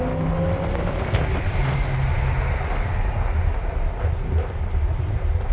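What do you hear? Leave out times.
V8 engine of a modified Holden VE Commodore SS, driven hard and heard from inside the car. The engine note climbs in pitch several times as the car accelerates, with short lifts of the throttle between.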